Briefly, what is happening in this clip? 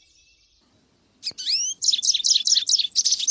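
American goldfinch singing.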